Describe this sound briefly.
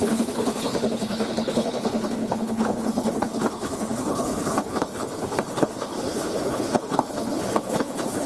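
Narrow-gauge steam tank locomotive hauling a train of carriages, approaching from a distance and passing close by. It grows steadily louder as it nears.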